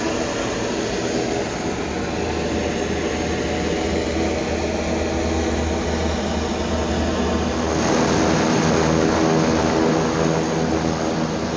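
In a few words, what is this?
aircraft engine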